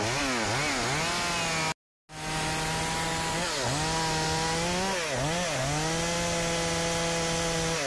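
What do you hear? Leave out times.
Stihl MS 382 two-stroke chainsaw cutting lengthwise along a log, held at high revs under load for long stretches, its pitch sagging and swinging back up each time the bar is eased or repositioned.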